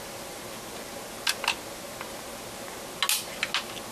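Scattered sharp clicks and ticks of a pry tool working at a tight clip-on metal shield cover on an oscilloscope's front-end board, about seven in all. The loudest comes a little past three seconds in, among a quick cluster of three.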